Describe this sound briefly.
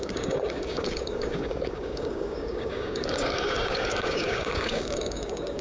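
Spinning reel being cranked with a hooked salmon on the line, its gears ticking in quick runs.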